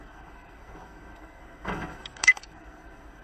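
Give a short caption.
FAUN Rotopress rear-loading garbage truck running steadily at a standstill.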